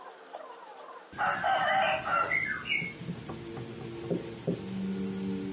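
A rooster crows once in the background, about one and a half seconds in. Then the LG WD-M8070TD front loader's direct-drive inverter motor hums steadily, with two knocks, as the drum rocks slightly but fails to spin: a fault the repairer finds typical of a faulty motion sensor on the direct-drive motor.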